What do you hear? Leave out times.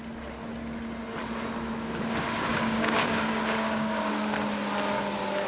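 Mercury Verado 250 Pro outboard, a supercharged inline-six, running at high speed on a planing race boat.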